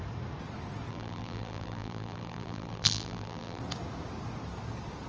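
Champagne cork being eased out of the bottle by hand, opened slowly rather than popped: a quiet stretch of twisting, then a single short pop a little past halfway through, and a fainter click under a second later.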